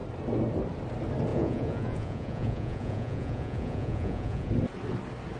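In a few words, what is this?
thunder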